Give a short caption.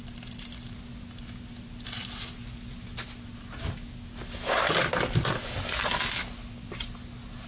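Hands rummaging through a drawer as it is emptied, small items clattering and knocking against each other.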